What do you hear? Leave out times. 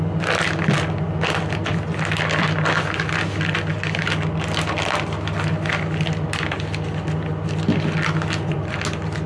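Plastic Ziploc zipper bag crinkling and rustling in the hands as it is zipped shut and pressed flat, with irregular small crackles and clicks throughout.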